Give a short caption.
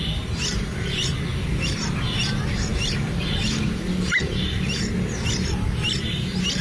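Yellow-vented bulbul nestlings begging at the nest while the parent feeds them.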